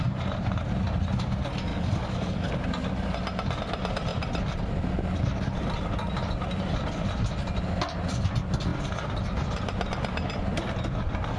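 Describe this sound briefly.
Heavy excavator diesel engines running steadily under load, with the rapid hammering of a hydraulic breaker on rock. A few sharp knocks of rock against the steel bucket and dump-truck bed.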